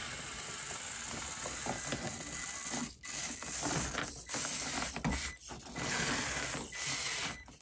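Basher Rocksta 1/24-scale four-wheel-steer mini rock crawler creeping down a rock course: its small electric drive motors and gears whir in spurts with the throttle, cutting out briefly about three times, with small clicks and scrapes of the tires on the rock.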